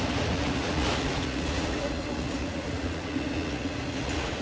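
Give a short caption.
Autorack freight cars rolling past at steady speed, wheels rumbling and clattering on the rails.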